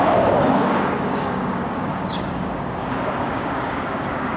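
Outdoor background rush, loudest in the first second and then easing off, with a faint short chirp about two seconds in.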